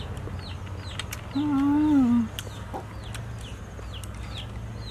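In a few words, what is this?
chicken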